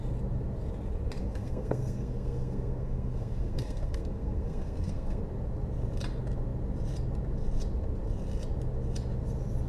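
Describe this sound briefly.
Carving knife slicing basswood by hand: irregular, crisp short cuts and scrapes as the blade shaves thin curls off the wood, some strokes louder than others.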